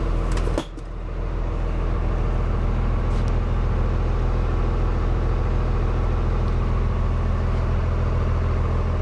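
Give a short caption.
1999 Blue Bird short school bus's engine idling steadily, heard from inside the bus.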